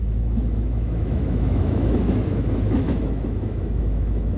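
Taiwan Railways CMB-51 overhead-line maintenance vehicle running past on the rails, a loud rumble that builds to its peak about two to three seconds in, with a couple of sharp clicks of the wheels near three seconds.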